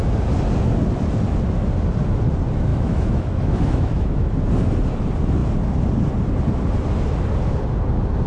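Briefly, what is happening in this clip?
Steady wind buffeting the microphone of a camera on a moving car, over a rumble of road and tyre noise.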